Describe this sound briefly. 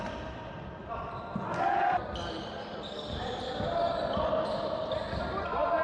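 Basketball game sound in a reverberant sports hall: a ball dribbling and players' voices.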